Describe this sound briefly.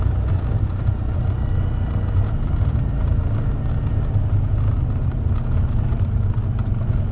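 ATV engine running under way.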